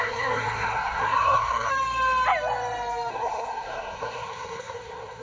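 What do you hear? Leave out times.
Fire engine siren wailing in long, slowly falling tones that swell back up several times, over the low rumble of the truck's engine, while a Shiba Inu howls along with it in short rising-and-falling calls.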